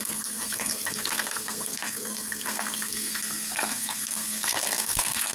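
Turkey bacon sizzling and crackling in a frying pan, with a utensil scraping as the strips are turned; the frying grows a little louder near the end.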